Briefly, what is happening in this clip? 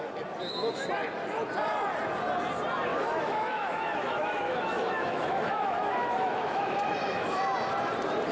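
Arena crowd: many voices talking and shouting over one another.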